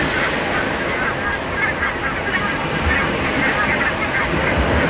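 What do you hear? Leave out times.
A flock of barnacle geese calling, many short yapping honks overlapping without a break.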